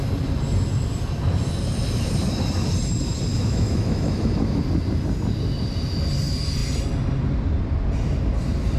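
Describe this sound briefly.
CSX freight train of autorack cars rolling past at close range: a loud, steady rumble of wheels on rail, with high squealing from the wheels on the curved track that comes and goes.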